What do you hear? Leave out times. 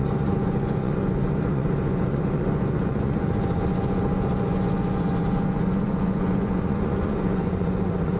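A small passenger ferry's engine running steadily under way, a constant low drone.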